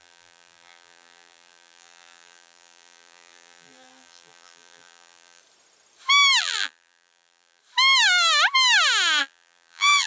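Elk cow call blown loudly by a hunter: three cow mews, each starting high and sliding down in pitch. The middle one is longer, with a hitch in its pitch. The calls imitate a cow elk to draw a bull in.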